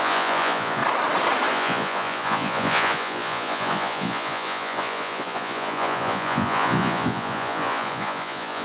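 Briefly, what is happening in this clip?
Skis sliding and scraping over hard-packed piste snow: a steady rushing hiss full of crackly scrapes, swelling louder at the turns.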